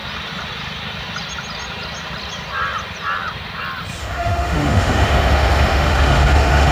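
A crow caws three times, about half a second apart. Then, from about three and a half seconds in, a louder, steady low rumble of an approaching train begins.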